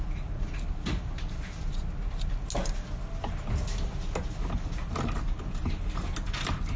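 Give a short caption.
Irregular small metallic clicks and scrapes of an AKK KW5 2-in-1 pick being worked in a Kwikset lock cylinder, with a few sharper clicks, over a steady low hum.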